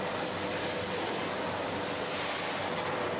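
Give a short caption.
Automatic arc welder welding the seam of a steel LPG cylinder: a loud, dense crackle that runs throughout.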